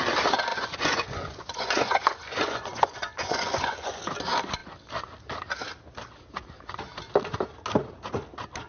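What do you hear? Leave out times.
Shovels scooping rocky soil and tossing it into a trench.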